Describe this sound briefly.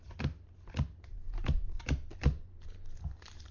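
Foil wrappers of trading-card packs tearing open and crinkling in the hands.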